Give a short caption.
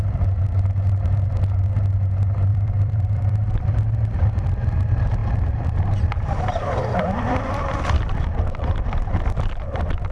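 Traxxas Slash VXL RC truck, heard from a camera mounted on its own chassis: brushless motor and drivetrain whining over the rumble and rattle of the tyres on pavement and mulch, with a few knocks as it bumps along.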